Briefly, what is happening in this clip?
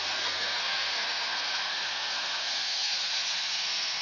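Passenger train of long-distance coaches passing close by at speed.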